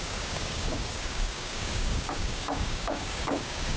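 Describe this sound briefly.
Wind buffeting the microphone.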